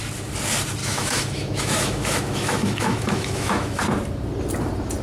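A series of irregular short clicks and knocks over a steady low hum.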